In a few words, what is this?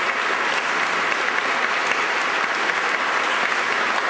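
audience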